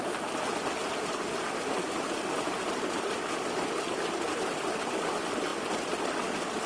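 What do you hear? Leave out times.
River water rushing and splashing over and between large boulders in small cascades, a steady, even burble of running water.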